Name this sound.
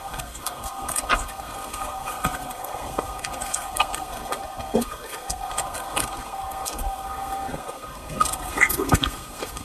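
handling noise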